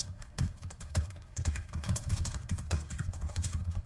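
Typing on a computer keyboard: a run of irregular keystrokes, about three or four a second.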